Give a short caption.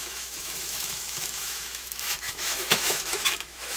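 Packaging being unpacked and handled.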